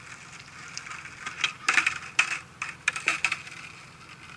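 A rapid, irregular cluster of sharp clicks and clacks, beginning about one and a half seconds in and lasting about two seconds.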